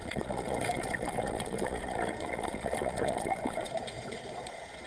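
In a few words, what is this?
scuba bubbles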